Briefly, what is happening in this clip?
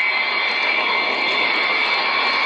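Avro Vulcan XH558's four Rolls-Royce Olympus turbojets running loud on a low pass.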